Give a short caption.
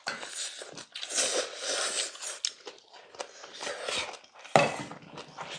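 Chopsticks and spoons clinking and scraping against stainless steel bowls as bibimbap is mixed and eaten, with chewing mixed in; many irregular small clicks.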